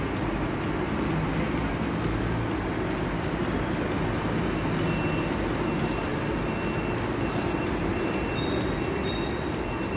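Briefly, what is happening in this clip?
Marcopolo Paradiso 1800 DD double-decker coach's diesel engine running steadily.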